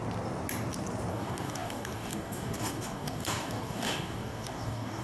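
A few scattered light clicks and taps from handling the ATV's handlebar clutch lever and its cable adjuster.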